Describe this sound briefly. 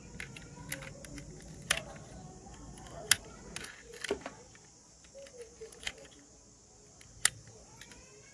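Scattered sharp clicks and taps as a small die-cast toy car is handled and turned over in the fingers, over a steady high chirring of insects.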